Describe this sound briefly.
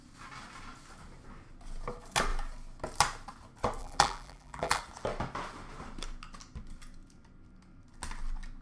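Hands unwrapping and unpacking a sealed box of hockey cards: wrapping crinkling and tearing, and cardboard card boxes and packaging handled and set down with irregular clicks and knocks.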